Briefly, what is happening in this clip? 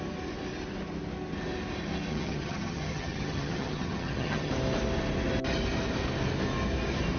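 Canadian Pacific freight locomotive's horn sounding a long multi-note chord as the train approaches and passes, its pitch sagging slightly as it goes by.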